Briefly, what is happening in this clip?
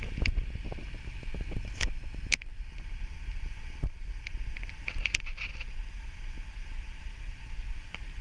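Fast-flowing river water rushing below a waterfall, a steady low noise, with wind buffeting the microphone and a few brief clicks.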